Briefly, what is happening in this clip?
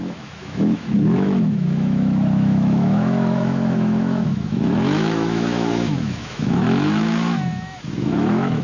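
ATV engine revved hard and let off over and over.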